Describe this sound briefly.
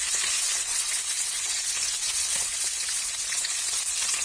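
Marinated tilapia pieces frying in hot coconut oil: a steady sizzling hiss with small scattered pops that slowly grows quieter.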